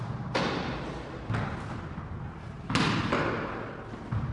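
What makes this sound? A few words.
cricket bat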